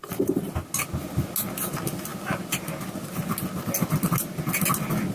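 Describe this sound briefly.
Cheese being grated on a flat handheld metal grater: scattered light scrapes and taps.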